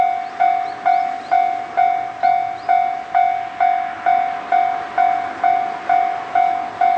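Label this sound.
level crossing bell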